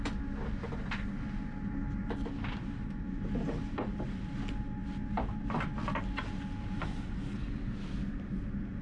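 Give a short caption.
Steady low rumble and hum of a moving SBB intercity train heard from inside the passenger carriage. Scattered clicks and knocks sit over it.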